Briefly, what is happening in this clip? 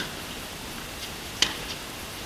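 Tennis rally.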